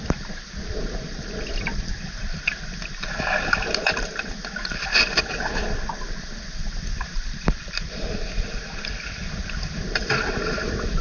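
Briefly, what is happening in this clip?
Underwater sound from a submerged camera: a muffled low rumble of water moving around the microphone, with a few sharp clicks and pops.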